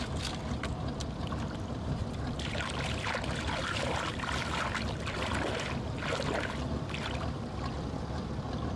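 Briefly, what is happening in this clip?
Steady low wind rumble on the microphone, with short splashes and sloshing of shallow river water as a person wades.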